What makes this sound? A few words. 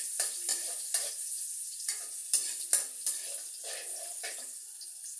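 stir-frying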